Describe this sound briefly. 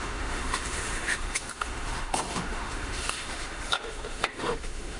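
Braised spicy pork elbow torn apart by gloved hands: wet, sticky squelching and tearing of the soft skin and meat, full of small wet clicks.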